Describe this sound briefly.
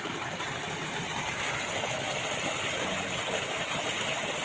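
Steady rush of water pouring from an irrigation pump's outlet pipe and splashing onto the water below, the pump primed and delivering full flow.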